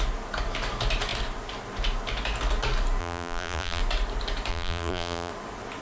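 Computer keyboard being typed on, picked up faintly by a close desk microphone: irregular light key clicks, with a louder click about five seconds in.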